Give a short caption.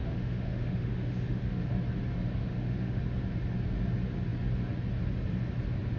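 Steady low rumble and hum inside a Metra commuter train coach as the train rolls slowly along.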